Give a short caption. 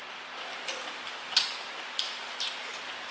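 Metal spoon and fork clinking against ceramic plates during a meal.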